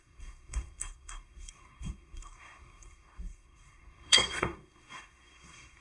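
Metal fork mashing soft boiled potatoes in a glass bowl: faint, irregular scrapes and clicks of the tines against the glass, with one louder clink about four seconds in.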